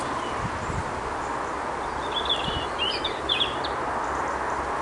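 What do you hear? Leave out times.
A vehicle passing.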